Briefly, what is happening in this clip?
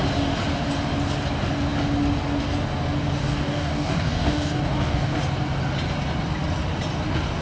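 Freightliner Class 70 diesel locomotive working under heavy power as it hauls a train of container flat wagons away, its engine note climbing slowly and fading as it draws off, with the wagons rolling along the rails.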